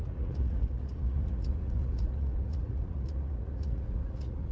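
A car driving, heard from inside the cabin: a steady, deep rumble of engine and road noise, with faint light clicks about twice a second.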